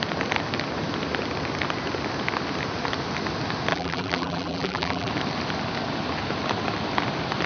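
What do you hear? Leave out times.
Steady rain falling, with many separate drops ticking sharply close to the microphone.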